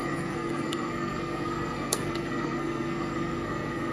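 Pampered Chef air fryer running, its fan and rotisserie motor giving a steady hum, with two faint clicks in the first half.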